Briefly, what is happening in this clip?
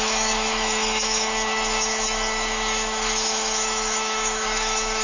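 Ridgid plunge router with a carbide-tipped rabbeting bit running steadily as it cuts a rabbet into the edge of a 2x4 frame.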